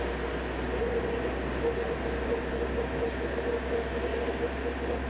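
Car driving along at low speed, its engine and road noise heard from inside the car as a steady low rumble with a constant drone.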